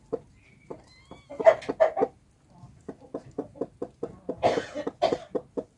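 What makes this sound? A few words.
chicken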